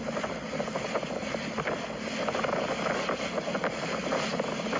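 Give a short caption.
Steady rushing noise of a passenger boat under way: a motor drone under a hiss of wind and water.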